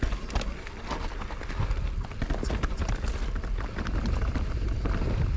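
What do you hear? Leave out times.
Mountain bike setting off down a dirt trail.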